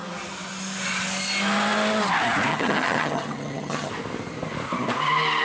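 Rally car engine running at steady high revs, dropping about two seconds in into a rough, crackling stretch with tyre noise as the car brakes and slides through a tarmac corner, then revving up again near the end.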